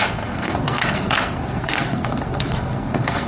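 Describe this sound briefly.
Roller hockey play: a string of sharp, irregular clacks of hockey sticks striking the puck and the court, over the steady low rumble of inline skates rolling on the asphalt court.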